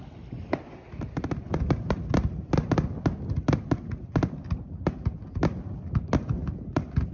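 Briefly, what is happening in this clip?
Aerial fireworks going off.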